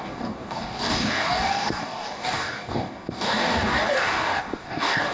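Radio-controlled monster truck's electric motor whining up and down in pitch as the throttle is worked, with several sharp knocks as the truck lands and tumbles on the dirt.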